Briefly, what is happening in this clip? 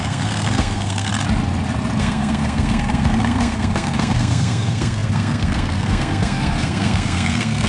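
Mega mud truck engines at high revs running a dirt race course.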